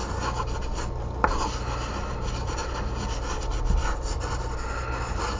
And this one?
Sound effects > Objects / House appliances
A pencil writing.